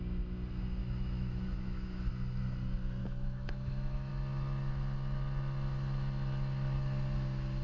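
Outboard motor on a small boat running steadily, pushing the boat along at cruising speed.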